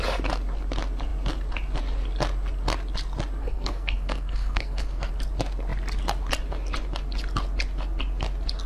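Close-miked chewing of a crunchy frozen ice treat: dense crackling crunches, several a second, over a steady low hum.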